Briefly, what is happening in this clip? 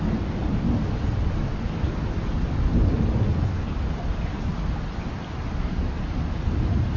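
Steady rain with rolling thunder.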